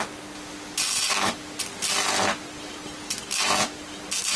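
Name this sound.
electric arc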